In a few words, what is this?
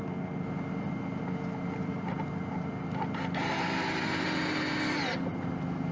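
drill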